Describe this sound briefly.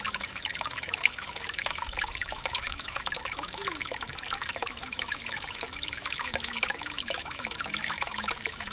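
Running water.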